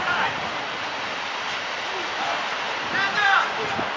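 Short distant shouts of voices across an outdoor football pitch, one near the start and a louder call about three seconds in, over a steady outdoor background hiss.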